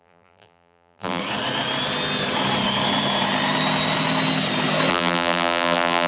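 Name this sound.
stand mixer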